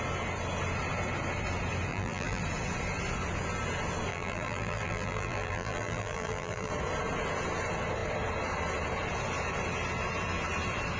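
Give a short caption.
Steady road noise inside a car cruising at highway speed: tyre and wind noise over a low engine hum.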